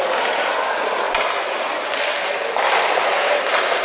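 Indoor ice hockey rink sound: a steady hiss of skates and arena hubbub, one sharp knock about one and a half seconds in, and a few quick stick clacks on the ice and puck at a faceoff near the end.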